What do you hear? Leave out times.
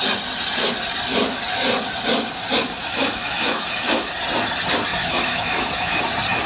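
LNER A4 Pacific steam locomotive No. 4464 Bittern, a three-cylinder 4-6-2, pulling away with a train.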